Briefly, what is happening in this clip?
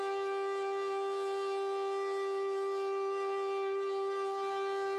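Hörmann HLS F71 compressed-air siren sounding one loud, steady tone with unchanging pitch, rich in overtones: the one-minute "Entwarnung" all-clear signal, meaning that all warnings are lifted.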